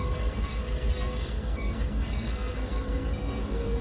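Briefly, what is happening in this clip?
Reading & Northern EMD GP38-2 diesel locomotive, a 16-cylinder two-stroke, passing close by at the head of a passenger train.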